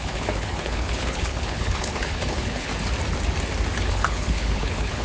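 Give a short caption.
Steady rain with scattered individual drop ticks over a steady low rumble.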